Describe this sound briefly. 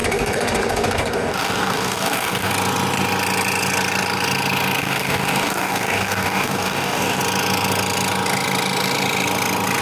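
Electric woodworking power tool running steadily, its motor humming with a fast rattle.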